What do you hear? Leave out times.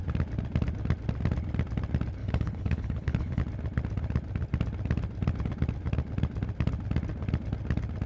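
Harley-Davidson Forty-Eight's air-cooled 1200 cc V-twin running at low, steady revs through loud Vance & Hines aftermarket exhausts, a rapid, uneven train of sharp exhaust pulses with no revving.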